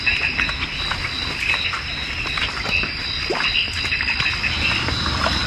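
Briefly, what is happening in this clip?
Night forest chorus of frogs and insects: steady high trills with rapid pulsing, over scattered sharp clicks and snaps. A rushing hiss.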